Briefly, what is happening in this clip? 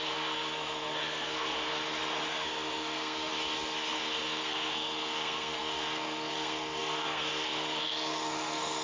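Electric pressure washer running, its motor and pump humming steadily under the hiss of the water jet.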